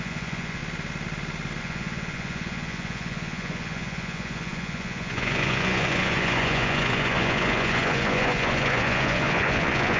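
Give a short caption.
Kart engines idling steadily on the grid.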